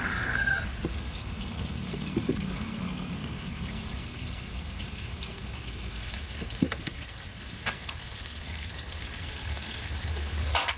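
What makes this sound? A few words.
background noise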